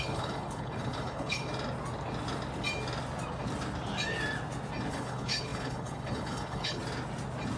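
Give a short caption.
A railroad wig wag crossing signal is working.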